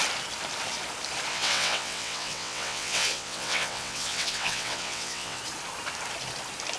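Elephants drinking at a waterhole: water splashing and sloshing as trunks dip in and draw water, in irregular swells every second or two.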